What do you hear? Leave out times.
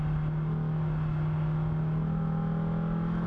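Race car engine heard from inside the cockpit under way on track, running at a high, nearly steady pitch that climbs slowly.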